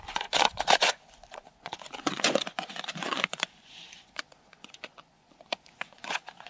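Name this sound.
snow crunching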